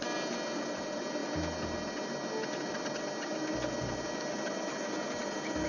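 TIG welding arc on stainless steel plate: a steady electric hiss with a faint hum, as short stitch welds are laid along the joint. A sharp click right at the start.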